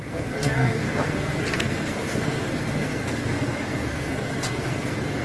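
Steady rushing outdoor background noise with no rise or fall, and a faint voice about half a second in.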